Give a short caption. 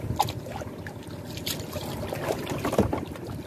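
Water trickling and lapping around a small wooden canoe as a wet gill net is hauled in over the side by hand, with occasional small splashes and knocks.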